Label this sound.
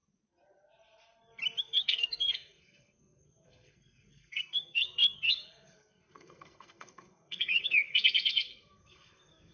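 bulbul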